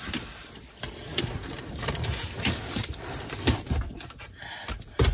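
Cloth rustling and body shifting against a car seat, with a few sharp clicks and soft low bumps from the handling.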